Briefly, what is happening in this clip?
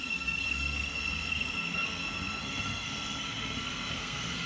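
Siemens Class 700 Thameslink electric train pulling away, its traction equipment whining with steady high tones while lower tones step up in pitch and the sound grows louder.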